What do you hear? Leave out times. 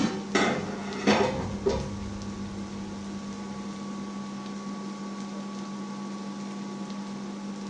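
Pots, lids and utensils clatter.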